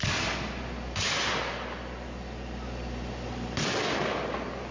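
Three black-powder musket shots fired with blanks. Two come about a second apart and a third follows after a pause of over two seconds, each a sharp crack with a fading tail.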